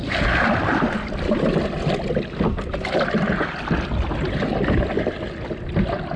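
Kayak paddle strokes: irregular splashes of the blade in the water and water slapping against the plastic hull, with wind rumbling on the microphone.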